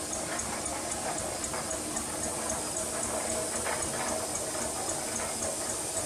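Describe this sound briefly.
A quarter-scale replica of a Fowler 16 hp single-cylinder ploughing engine running on compressed air instead of steam. A steady hiss of air.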